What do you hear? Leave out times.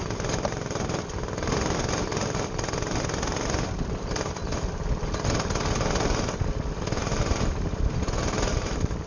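Racing kart engine running hard from an onboard camera, a fast, rattly pulsing with a steady hum, easing off in short dips a few times as the kart goes around the dirt track.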